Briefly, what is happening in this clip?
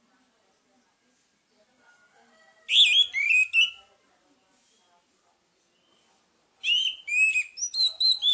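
Male orange-headed thrush singing.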